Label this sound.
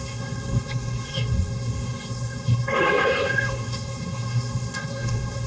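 horn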